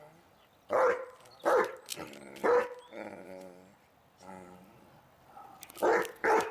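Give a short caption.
Irish wolfhound barking at another dog to get it to play.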